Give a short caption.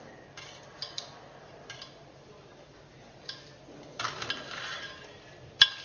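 A kitchen knife chopping carrots and bell peppers on a hard chopping board.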